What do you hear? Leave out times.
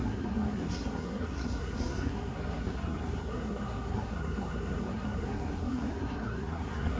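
Steady low rumble with a constant hum, like a machine running.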